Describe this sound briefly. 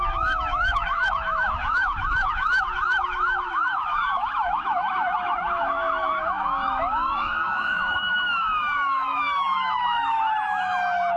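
Several vehicle sirens sounding together: fast yelps layered over slower wails that rise and fall.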